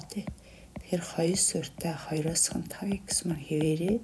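Speech only: one person talking indistinctly.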